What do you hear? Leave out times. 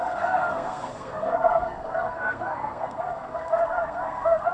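A dense chorus of snow goose calls: many short, high yelping honks overlapping without a break, at an even level.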